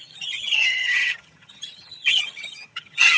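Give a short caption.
Gulls calling.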